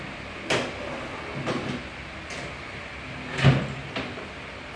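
A few sharp knocks or clunks, roughly a second apart, the loudest a little after three and a half seconds in, over steady background noise.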